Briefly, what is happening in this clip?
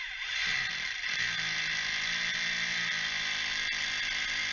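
Hilti cordless hammer drill boring into brickwork.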